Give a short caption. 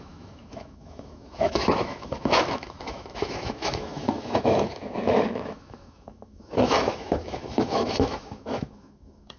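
A small box being opened and unpacked by hand: scraping, tearing and rustling with many clicks and knocks, in spells broken by short pauses.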